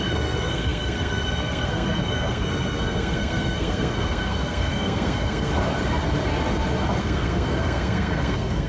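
Siemens Nexas electric suburban train running out of the station: a low rumble of wheels on the rails with a steady high-pitched whine, which fades near the end.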